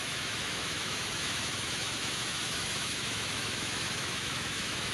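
Steady rushing noise of surf breaking along a sandy beach, mixed with wind buffeting the microphone.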